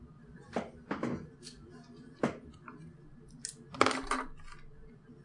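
Light clicks and taps of small snipped-off plastic frame pegs being picked up and dropped: a few single clicks a second or so apart, then a short cluster of clicks about three and a half seconds in.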